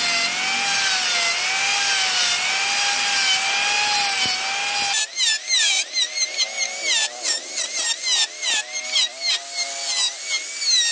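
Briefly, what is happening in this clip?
Electric die grinder with a rotary burr carving hardwood: a high whine whose pitch wavers up and down as the burr bites and eases.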